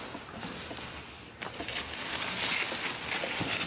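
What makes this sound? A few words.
packaging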